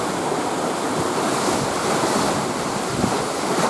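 Sea waves breaking and washing over a rocky shore ledge, a steady rushing, with wind on the microphone.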